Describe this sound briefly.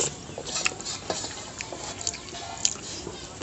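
Close-up eating sounds: a person eating rice by hand, chewing and lip-smacking with many small irregular clicks, and fingers scraping and gathering food on a metal plate.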